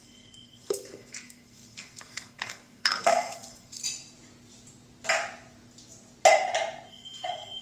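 A small glass spray bottle and a plastic water bottle being handled while water is added to a homemade hair spray. About half a dozen sharp clicks and knocks of the bottles and their caps come at irregular intervals, over a steady low hum.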